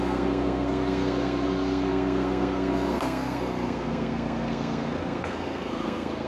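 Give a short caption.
MaxPeedingRods MXR4000GT inverter generator running, its engine speed dropping in steps as the heater load is turned down.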